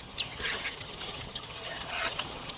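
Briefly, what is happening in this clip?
Skewered meat sizzling over hot charcoal, with irregular sharp crackles and pops from the coals and dripping fat.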